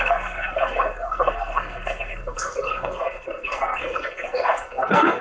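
Wooden chopsticks stirring sauced ramen noodles in a plastic tub, a soft wet squishing and clicking, with a short louder burst about four and a half seconds in.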